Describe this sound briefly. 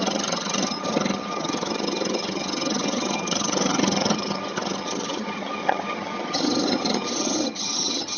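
Wood lathe with a gouge cutting a large spinning blank: a rushing hiss of shavings coming off in long stretches with short breaks as the tool is moved, over a faint steady whine from the lathe.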